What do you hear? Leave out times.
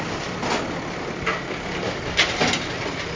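Heavy demolition machinery working.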